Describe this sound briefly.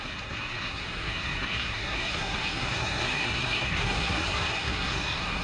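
Steady wind rushing over the microphone of a skydiver's head-mounted camera during the descent under a parachute canopy, swelling and easing slowly, with a faint steady high whistle.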